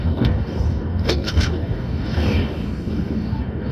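Steady low rumble of a car's engine and tyres heard from inside the cabin while driving on a wet road, with a quick run of sharp clicks about one and a half seconds in.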